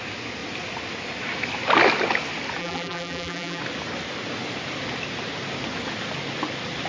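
Swollen river water flowing steadily, a continuous rushing hiss, with one short, louder burst of noise about one and a half seconds in.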